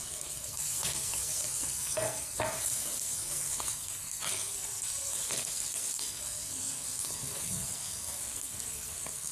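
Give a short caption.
Shallots, garlic and shredded salted fish sizzling in hot oil in a wok, with scattered clicks and scrapes of a metal spatula stirring against the pan.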